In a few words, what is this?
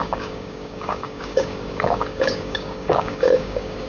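drinking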